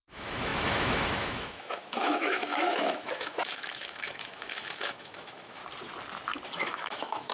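A brief rush of noise, then a plastic seasoning sachet crinkling and tearing as it is shaken into an instant ramen cup, followed by water poured into the cup, with a sharp click near the end.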